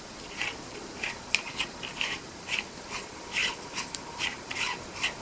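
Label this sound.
mic stand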